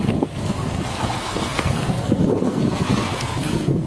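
Wind blowing across the microphone: a steady rush with choppy low rumbling.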